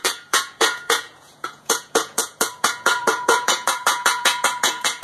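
Hammer blows on a small steel tank, about four a second with a short pause about one and a half seconds in, each strike leaving a metallic ring. He is tapping the tank's vent out, and the blows dent the end in.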